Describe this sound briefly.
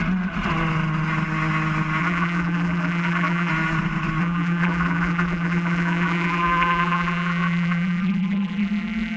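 Racing kart engine at full throttle, heard from the kart itself.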